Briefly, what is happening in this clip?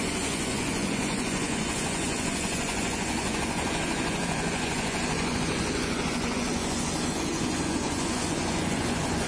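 A Bell 206 helicopter's turbine and rotor running steadily, with a constant high whine over a broad rushing noise.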